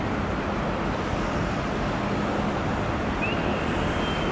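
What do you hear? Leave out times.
Steady shipyard background noise of distant machinery and air, with a faint low hum.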